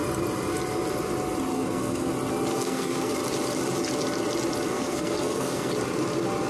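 Breaded noodle cutlets deep-frying in hot oil in a steel pot, a steady sizzle full of fine crackles.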